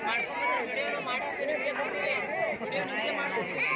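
Many young children's voices chattering and calling at once, overlapping without a break.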